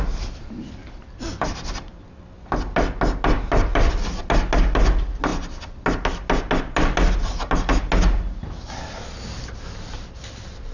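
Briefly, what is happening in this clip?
Chalk writing on a blackboard: quick runs of taps and scrapes as characters are written stroke by stroke, with short pauses between the runs.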